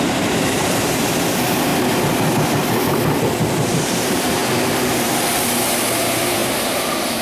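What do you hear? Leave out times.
Tobu 6050 series electric train, two coupled sets, passing through a station at speed.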